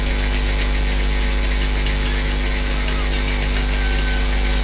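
Steady low electrical hum with a constant buzz and hiss, unchanging throughout, with no drum strikes or voices standing out.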